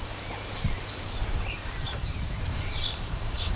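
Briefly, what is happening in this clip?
Handling sounds as a large raw turbot is lifted off a wooden board and laid on a bed of salt in a metal tray.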